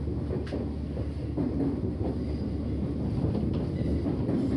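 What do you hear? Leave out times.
JR 211 series electric train running at speed.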